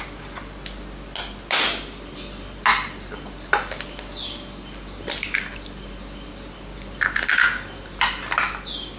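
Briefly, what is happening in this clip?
Eggs being handled and cracked into a small glass bowl.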